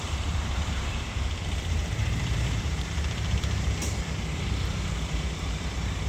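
Vande Bharat electric train set running slowly through the station: a steady low rumble, with a low hum that comes in about one and a half seconds in and fades shortly before the end.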